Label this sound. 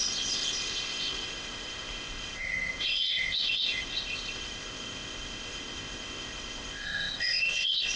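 songbird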